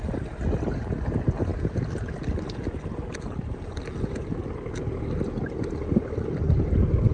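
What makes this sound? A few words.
wind noise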